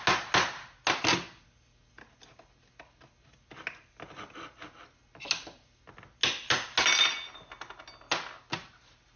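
A hammer tapping the back plate of a Honda Mitsuba starter motor to loosen it: about five sharp knocks in the first second and a half. The loosened end plate and housing are then handled on the metal bench, with a few knocks and a short metallic scrape from about five to eight and a half seconds in.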